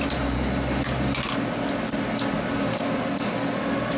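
Scattered small plastic clicks and taps as fingers work the battery and memory-card compartment door and its lock on the underside of a Canon G7X Mark II compact camera, about eight separate clicks at an uneven pace.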